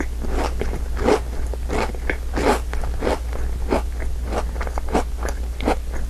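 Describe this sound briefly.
Close-miked biting and chewing of chocolate-coated Tim Tam biscuits.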